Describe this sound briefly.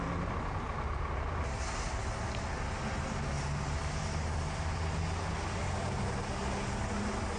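Heavy construction-site engine, such as a crane's or truck's, running steadily with a low, wavering rumble over general site noise.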